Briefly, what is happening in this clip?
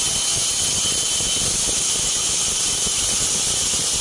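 Band sawmill blade cutting lengthwise through a teak log, slicing off a thin 1 cm board: a steady, high-pitched squeal over the rough noise of the cut.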